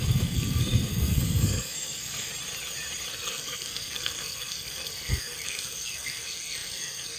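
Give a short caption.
Outdoor nature ambience.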